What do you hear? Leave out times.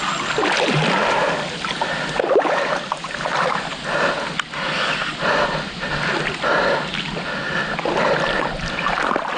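Water sloshing and splashing in irregular surges as a hooked wels catfish is played close in at the bank's edge.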